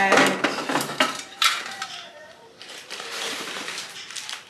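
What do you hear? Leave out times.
A plastic bag crinkling and small plastic pieces clicking and clattering in a clear acrylic tray as disposable lash glue rings are refilled by hand.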